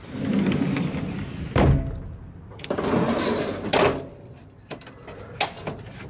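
Two heavy thuds about two seconds apart, each after a stretch of rustling and handling, with a few light clicks near the end.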